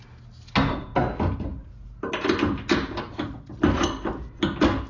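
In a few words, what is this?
bolt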